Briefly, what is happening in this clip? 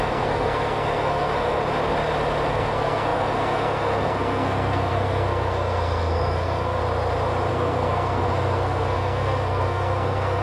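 Can-Am Renegade ATV's V-twin engine running at a steady riding speed, with the tyres rolling over a gravel road.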